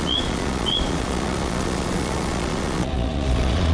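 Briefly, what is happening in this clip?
Spring peepers (Hyla tree frogs) peeping.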